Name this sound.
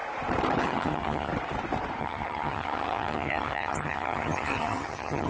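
car engine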